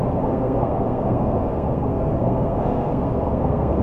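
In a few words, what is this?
background rumble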